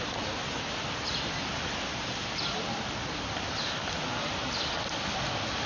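A small bird repeating a short, high, falling chirp about once a second, faint over a steady outdoor background hiss.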